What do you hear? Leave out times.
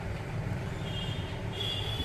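Steady background noise.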